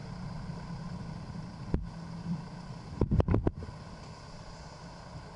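Vehicle running with a steady low rumble. One sharp thump comes about two seconds in, and a quick burst of several louder thumps around three and a half seconds in.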